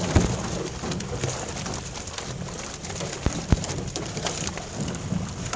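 Water pattering and splashing in a small fishing boat, with many small irregular ticks and a few sharper knocks against the hull.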